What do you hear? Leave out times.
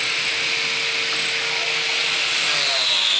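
Handheld electric power tool working wood, its high whine dipping and rising again and again as it is pressed into the work and eased off.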